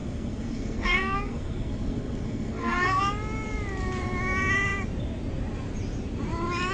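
Cat meowing three times: a short meow, then a long drawn-out one, then another short one.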